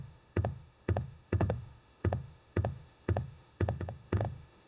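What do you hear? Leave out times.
Footsteps on a staircase.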